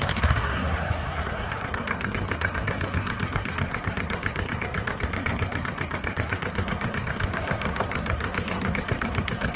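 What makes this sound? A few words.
tractor engine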